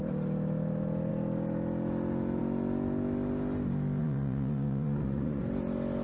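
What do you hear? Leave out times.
Honda VFR800F's V4 engine through an SC-Project aftermarket exhaust, pulling under acceleration on the road. The pitch climbs steadily in each gear and drops sharply at several upshifts.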